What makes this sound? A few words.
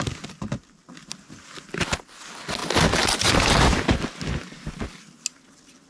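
snow footsteps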